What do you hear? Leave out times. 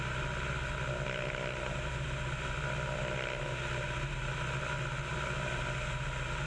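A biplane's piston engine and propeller droning steadily in flight, with wind rushing past.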